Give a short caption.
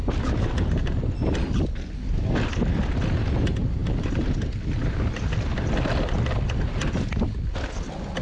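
Wind buffeting the camera microphone over the rolling noise of a Rocky Mountain Altitude Powerplay electric mountain bike descending a dirt singletrack, with frequent clicks and rattles as the tyres and bike go over stones and bumps.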